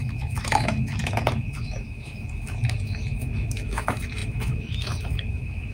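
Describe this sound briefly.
A dog chewing and crunching treats with its nose inside a basket muzzle, faint and scattered small crunches and clicks.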